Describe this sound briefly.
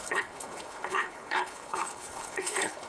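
Knife scraping and tapping on a wooden cutting board, pushing chopped greens into a cauldron of soup.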